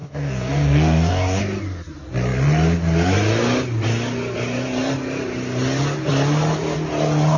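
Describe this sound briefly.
Off-road 4x4 vehicle's engine revving hard under load.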